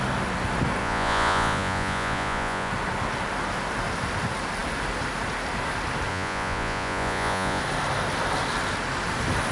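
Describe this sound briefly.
A car driving on a wet road, heard from inside the cabin: steady tyre and road noise over a low engine hum. A few brief swells come as other traffic passes.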